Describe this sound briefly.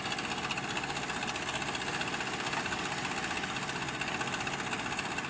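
JCB backhoe loader's diesel engine running steadily while its backhoe arm works.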